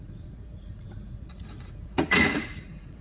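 Dishware clattering once against a hard surface, a sudden loud clink with a short ringing tail, about two seconds in; only faint handling sounds before it.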